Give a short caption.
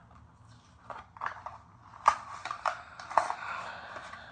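Hot Wheels blister card being opened by hand: the plastic blister crackles and crinkles and the cardboard backing is peeled and torn, with sharp clicks.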